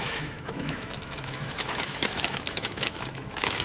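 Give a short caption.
Clear plastic packaging bags crinkling and rustling as they are handled, in an irregular run of crackles.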